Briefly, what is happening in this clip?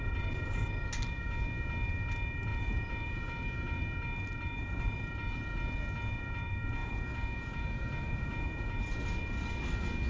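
Double-stack intermodal well cars of a freight train rolling past at close range: a steady low rumble of wheels on rail with occasional clanks. A steady high ringing tone runs through it.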